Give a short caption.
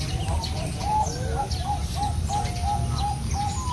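Many caged zebra doves (perkutut) cooing at once, their rippling runs of quick repeated notes overlapping in a steady chorus. Thin higher chirps come through now and then, over a steady low rumble.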